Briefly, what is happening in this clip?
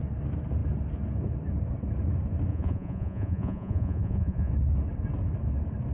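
Steady low road and engine rumble heard from inside a moving vehicle.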